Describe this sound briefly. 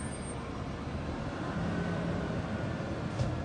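Natural-gas front-loader garbage truck driving past.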